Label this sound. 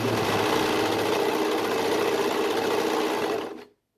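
serger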